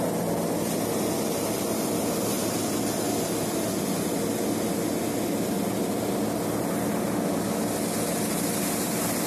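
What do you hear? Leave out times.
Paddy threshing machine running steadily: a continuous mechanical drone holding several steady hum tones.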